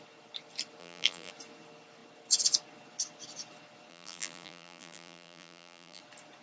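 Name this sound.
paper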